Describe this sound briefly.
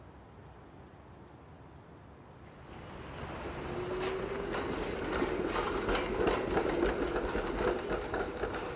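Outdoor street ambience.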